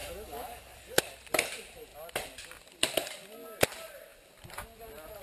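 A string of sharp, irregular knocks and snaps, about seven in all and loudest about three and a half seconds in, as a group walks over leaf litter and twigs with paintball gear knocking about. Faint voices of the crowd run underneath.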